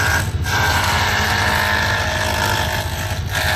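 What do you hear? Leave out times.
Benchtop wood lathe running with a square roughing cutter scraping a square pen blank round.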